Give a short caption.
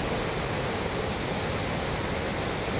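Steady rush of the Paulo Afonso waterfall in heavy flow, a dense, even noise of whitewater pouring over rock ledges.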